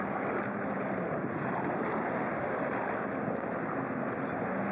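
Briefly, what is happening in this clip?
Jet ski engine running at speed, its pitch rising and falling as it carves turns, with the rushing hiss of spray thrown off the water.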